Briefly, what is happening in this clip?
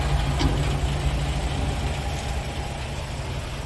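Scania R520's 16-litre V8 diesel idling steadily, heard from inside the truck's cab as a low, even rumble.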